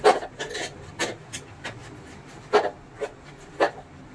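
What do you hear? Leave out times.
Flat-bladed screwdriver scraping along the inside edge of an induction cooker's plastic top frame, in a dozen or so short, irregular strokes.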